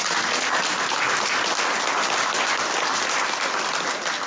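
A small audience applauding: many hands clapping together at a steady level, easing off slightly near the end.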